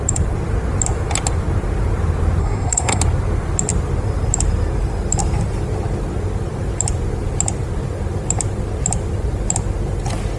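Computer mouse clicking at irregular intervals, roughly one click a second and some in quick pairs, as points are placed one by one, over faint room tone.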